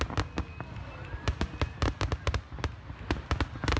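Rapid barrage of aerial firework shell bursts, with many sharp bangs a second overlapping over a low rumble.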